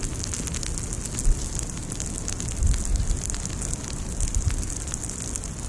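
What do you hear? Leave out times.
Low flames of a controlled burn creeping through dry leaf litter, crackling with many small sharp pops over a steady hiss.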